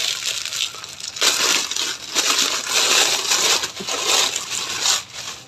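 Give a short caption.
Clear plastic packaging bag crinkling and rustling as hands open it and pull out a folded cotton T-shirt.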